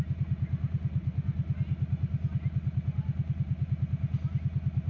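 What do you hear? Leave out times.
Tractor engine idling steadily with a low, even throb.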